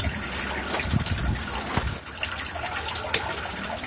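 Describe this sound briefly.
Water splashing and trickling steadily into a fish pond from the outlet pipe of a running Armada pond pump.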